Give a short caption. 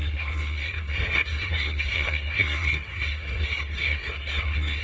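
ATV engine running steadily with a low drone, with frequent knocks and rattles over it.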